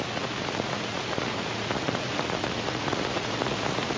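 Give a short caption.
Steady hiss with fine crackle and a low, constant hum: the surface noise of an old film soundtrack, running unbroken.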